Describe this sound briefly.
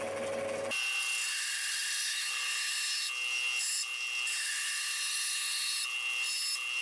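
Benchtop bandsaw running and cutting small pieces of wood.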